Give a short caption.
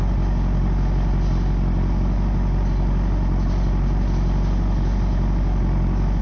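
Kawasaki Z1000's inline-four engine idling steadily.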